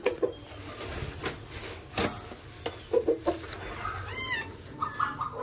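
Chickens clucking around their feed, with sharp knocks and a rattle of grain being added to the feeder; a couple of higher arching calls come near the end.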